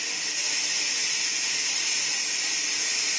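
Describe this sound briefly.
Trolley band sawmill running steadily, its blade sawing lengthwise through a log on the rail carriage: an even, loud machine whine with a strong high hiss.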